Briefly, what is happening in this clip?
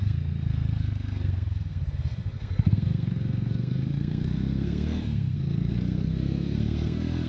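Motorcycle engine heard from the rider's seat while riding along a street.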